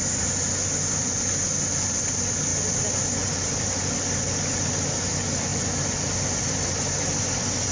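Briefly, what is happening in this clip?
Steady low hum and background noise.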